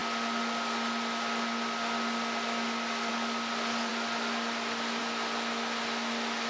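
Steady machine hum and hiss with a constant low tone and a fainter high whine, unchanging.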